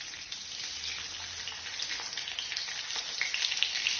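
Cumin seeds and lengthwise-cut red chillies sizzling and crackling in hot mustard oil in a kadhai as they are stirred with a steel spoon: the tadka (tempering) stage. The crackles come thicker toward the end.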